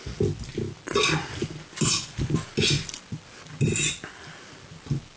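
A metal fork stirring creamy tagliatelle on a plate, scraping and clinking against the plate in irregular strokes about once a second, with soft squelches from the pasta.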